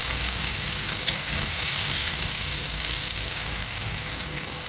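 Melted butter with a little added oil sizzling in a steel pan, with a steady hiss and fine crackles as it foams.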